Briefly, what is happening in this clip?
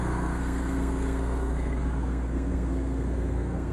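Onan 4 kW RV generator running steadily with an even engine hum. It is powering the coach's air conditioning.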